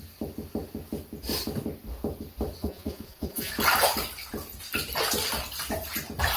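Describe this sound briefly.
Bathwater sloshing and splashing in a bathtub as a hand scoops and swishes it over a hen sitting in the water, in repeated splashy bursts.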